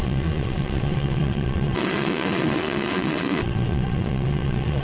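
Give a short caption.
Cockpit noise of an Embraer Phenom 100 rolling on the runway: a steady hum from its twin Pratt & Whitney Canada PW617F turbofans with a constant tone. A deeper rumble cuts in and out abruptly several times.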